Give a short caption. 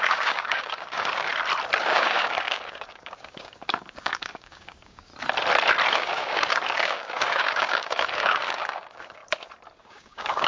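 Hands scrubbing a basin of mountain snails in water: snail shells clattering and grinding against each other while the water sloshes, in long stretches broken by a few short pauses.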